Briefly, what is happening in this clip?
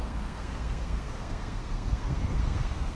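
Road traffic on a wet road, led by a diesel double-decker bus, a Dennis Trident 2, pulling round a roundabout.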